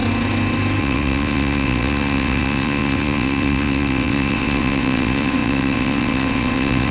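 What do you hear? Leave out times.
Steady, unbroken drone of a radio-controlled helicopter's motor and rotor heard from a camera mounted on the aircraft in flight, holding one pitch.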